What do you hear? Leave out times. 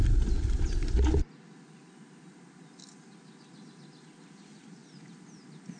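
Wind buffeting and rumbling on the microphone of a mountain bike rider's camera, with frequent knocks and rattles from the rough track.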